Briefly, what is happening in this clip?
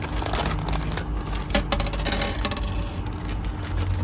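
Light metallic clicks and knocks from speargun parts and packaging being handled.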